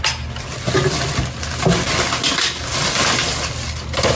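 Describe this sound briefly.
Plastic grocery bag rustling and crinkling as wrapped groceries are lifted out and set down, with many short light knocks and clicks.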